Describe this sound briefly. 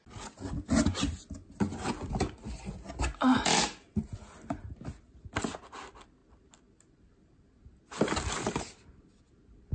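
Water splashing and running in several loud, irregular bursts.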